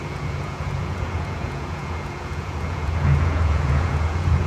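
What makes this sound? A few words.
rumble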